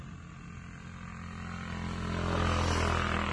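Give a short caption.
A motor vehicle's engine passing by.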